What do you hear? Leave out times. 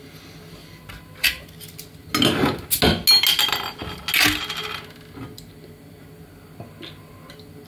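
Glass beer bottle and small hard objects being handled at a counter.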